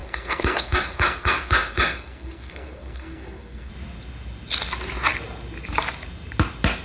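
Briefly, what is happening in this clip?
Frozen ice cream rolls picked up off a steel cold plate into a paper cup.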